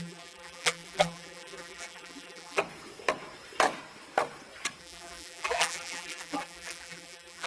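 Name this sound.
water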